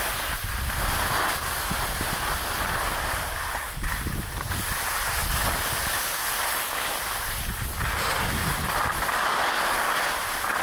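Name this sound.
skis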